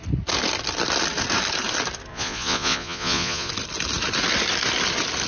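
Plastic LEGO polybags and foil minifigure packets crinkling and rustling as a hand rummages through a wire bin. The rustle starts about half a second in and is close and loud.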